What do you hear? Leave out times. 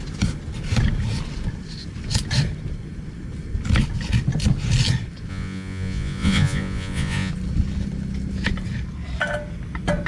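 A kitchen knife cutting a raw carrot on a wooden cutting board: a series of separate, irregular knocks as the blade goes through the carrot onto the wood.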